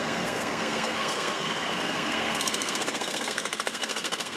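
Harsco Top Gun 2000 spiking machine hammering spikes into railroad ties in a rapid, jackhammer-like run of blows, driving them down to fasten the rails.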